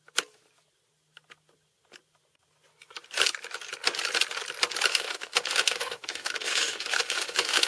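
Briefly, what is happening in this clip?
Breda M37 feed strip loader being worked: a few light clicks.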